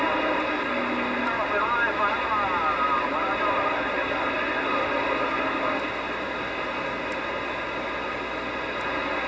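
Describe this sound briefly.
Galaxy DX2547 AM/SSB CB base station receiving through its speaker: steady static hiss with faint, garbled distant voices and warbling signals coming and going as the channels are stepped through.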